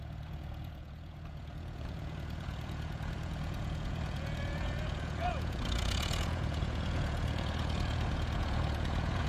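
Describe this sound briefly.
Antique Farmall row-crop tractor engine running steadily as the tractor manoeuvres around barrels.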